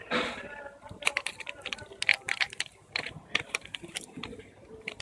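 A child crunching gusanitos, puffed corn snacks, and crinkling the plastic snack bag: an irregular run of crisp crackles and clicks, thickest in the middle.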